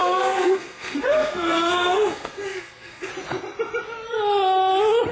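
A grown man wailing like a crying baby, in long high-pitched drawn-out sobs. A loud held wail comes at the start and another about four seconds in, with broken whimpering between them.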